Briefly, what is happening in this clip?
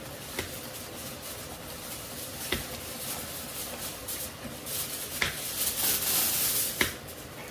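Kitchen utensils and dishes knocking and clattering during food preparation: about ten sharp, irregular knocks.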